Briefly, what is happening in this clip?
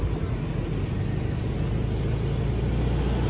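Road traffic heard from a moving vehicle: steady engine and road rumble, with motorcycles, a bus and an oncoming truck passing close.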